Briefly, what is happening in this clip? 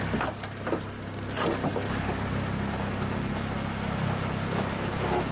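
A boat's engine running steadily with a low hum.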